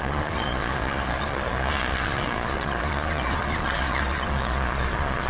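Steady outdoor rumble, heaviest in the low end, with short bird chirps now and then above it.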